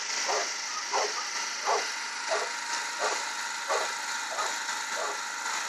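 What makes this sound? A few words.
dog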